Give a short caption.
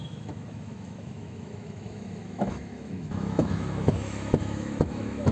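Car interior being cleaned by hand.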